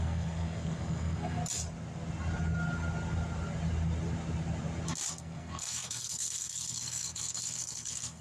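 Welder crackling on sheet-metal body panel, one continuous run of about two and a half seconds that starts late and cuts off suddenly. It is preceded by two short sharp pops, and a steady low hum runs underneath.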